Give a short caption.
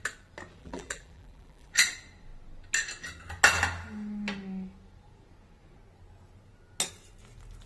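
Aluminium pressure cooker being opened: a run of metal clinks and knocks as the lid is twisted free and lifted off.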